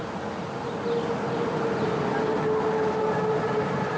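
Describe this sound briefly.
A boat's engine running in a canal lock.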